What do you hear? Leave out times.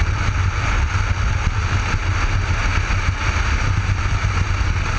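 Cruiser motorcycle riding at steady highway speed.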